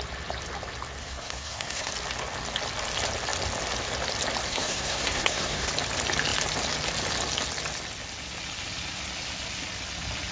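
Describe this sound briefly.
Whole flour-dredged snapper deep-frying in hot vegetable oil over high heat, a steady crackling sizzle.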